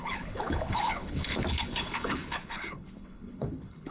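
A few sharp knocks and clicks of fishing gear and hands on an aluminium boat while an angler plays a hooked fish on a bent spinning rod, with a quick cluster about one and a half seconds in and another near the end.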